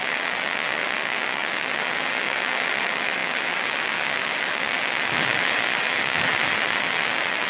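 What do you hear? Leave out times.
Rain falling steadily, a constant even hiss with no letup.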